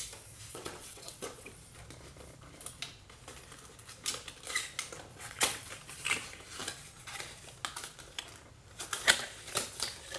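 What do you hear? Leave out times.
Cardboard product box being opened and its inner packaging pulled out by hand: irregular clicks, scrapes and rustles of card.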